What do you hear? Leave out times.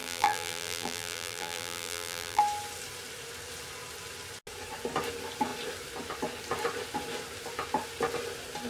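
Wooden spatula stirring chopped onion, garlic and green chillies frying in mustard oil in a pressure cooker: a steady sizzle under irregular knocks and scrapes of the spatula against the pot.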